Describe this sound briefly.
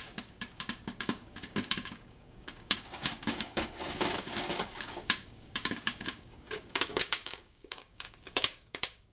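Popcorn kernels popping in a covered metal pot on the stove: a rapid, dense crackle of pops.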